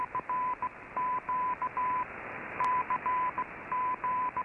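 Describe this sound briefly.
Morse code in dots and dashes, keyed as a single-pitch beep, heard through a shortwave receiver over a steady hiss of static.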